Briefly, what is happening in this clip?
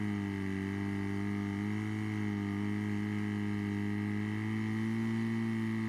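Petrol engine of a portable fire pump running steadily at a constant speed, its pitch wavering slightly.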